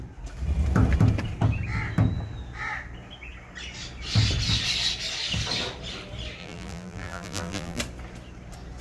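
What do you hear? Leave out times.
Birds calling.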